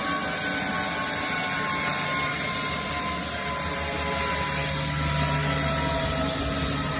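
Aérospatiale SA341F2 Gazelle helicopter's Turbomeca Astazou turboshaft winding down after landing. Its layered whine slides slowly lower in pitch while the main rotor turns slowly. A low hum joins in around the middle for a few seconds.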